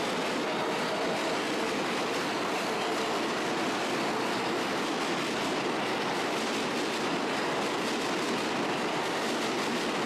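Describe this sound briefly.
R160 subway train pulling out of the station, its wheels on the rails making a loud, steady running noise.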